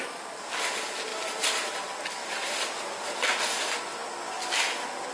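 Brief, scattered rustles of a foam packaging sheet being handled around a flat-screen TV, four or five short bursts a second or so apart.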